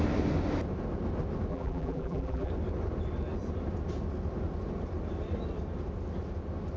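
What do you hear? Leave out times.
Steady machinery drone of a ferry's engines, with a constant hum.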